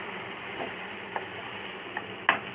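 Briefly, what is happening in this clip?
Marinated chicken pieces sizzling gently in butter in a frying pan, with metal tongs clicking and scraping against the pan several times as the pieces are turned over.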